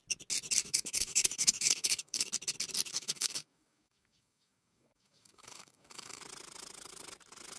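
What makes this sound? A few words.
hand file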